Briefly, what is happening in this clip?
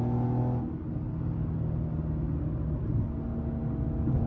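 Nissan 370Z's V6 with a modified exhaust, heard from inside the cabin as the car accelerates through the gears.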